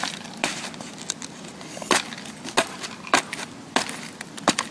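Thin ice on a frozen puddle cracking under a child's sneakers as he stamps on it: a string of about seven sharp, separate cracks at uneven intervals.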